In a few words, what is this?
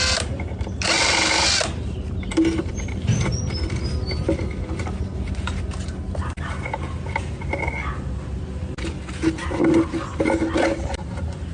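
power tool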